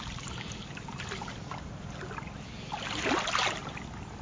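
Shallow water sloshing and splashing as a person wades and moves through knee-deep flooded grass, with a louder splash about three seconds in.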